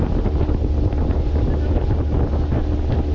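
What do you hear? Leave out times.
Boat motor running steadily under way, with wind buffeting the microphone.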